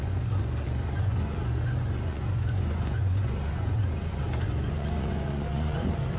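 Side-by-side UTV engine running steadily under load while driving along a rocky dirt trail, heard from the cab.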